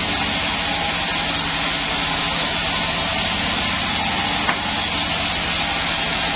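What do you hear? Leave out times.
Band sawmill (Bandsaw36 Pandan) running steadily, its machinery humming without pause.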